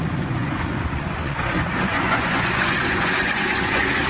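Forklift engine running steadily and loud, a low hum under a wash of mechanical noise.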